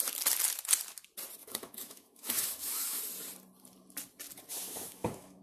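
Plastic and paper packaging rustling and crinkling as a diamond-painting kit is unpacked from its box, with a single knock about five seconds in.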